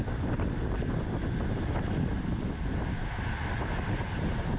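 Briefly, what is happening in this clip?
Wind rushing over the microphone of a camera riding on a racing road bicycle at speed: a loud, steady rush with a heavy low rumble.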